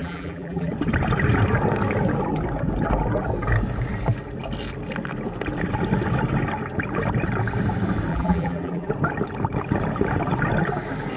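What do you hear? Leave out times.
Scuba diver breathing through a regulator underwater.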